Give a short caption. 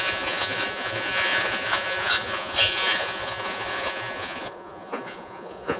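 Beaten egg frying in oil in a stainless steel wok, with a metal spatula scraping and tapping the pan now and then.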